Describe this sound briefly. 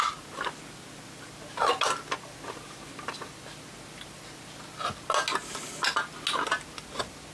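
Irregular sharp clicks and taps of a tool against an LED downlight's housing and spring clips as a stuck LED module is pushed out from behind.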